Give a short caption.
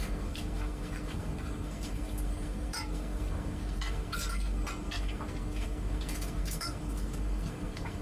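Spoons and forks clinking and scraping on plates and bowls during a meal: scattered light clicks.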